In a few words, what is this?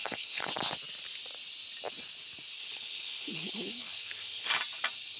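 plant stems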